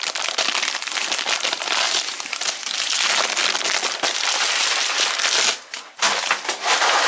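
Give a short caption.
Dense crackling and rustling of wrapped candies and plastic candy packaging being handled and tipped onto a pile.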